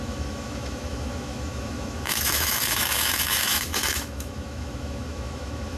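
Arc welder laying a tack weld on steel: the arc runs for under two seconds, about two and a half seconds in, then sparks up again briefly just after.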